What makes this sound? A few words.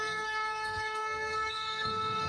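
buzzer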